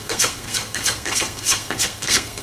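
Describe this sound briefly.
A tarot deck being shuffled by hand.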